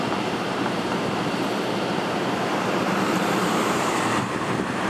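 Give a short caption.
Wind rushing on the microphone over the steady sound of a diesel switcher locomotive running as it pulls a string of passenger cars.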